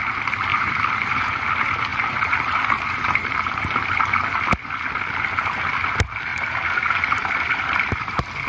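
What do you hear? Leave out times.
Water draining down a basin plughole, heard through a submerged microphone.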